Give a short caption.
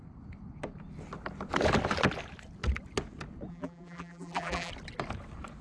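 Scattered clicks, taps and rustling from handling a crappie and fishing line aboard a plastic kayak.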